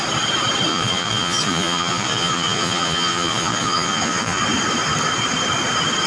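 Chorus of night insects in tropical forest, several steady high-pitched trills at different pitches held without a break over a constant low background noise.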